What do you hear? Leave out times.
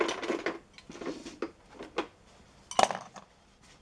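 Metal tools clinking and clattering in irregular bursts.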